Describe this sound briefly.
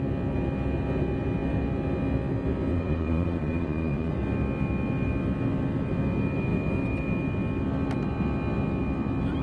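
Airbus A320 jet engines and rushing air heard from inside the cabin during the climb after takeoff: a steady noise over a low hum.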